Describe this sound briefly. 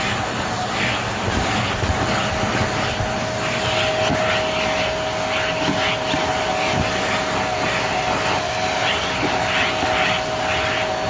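Hart Pro bagless upright vacuum running steadily with a constant whine, its nozzle tool sucking and rubbing in short irregular strokes across leather upholstery.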